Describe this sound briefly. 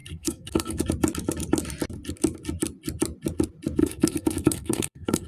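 Silver paint marker's tip being pumped against a hard surface to prime it.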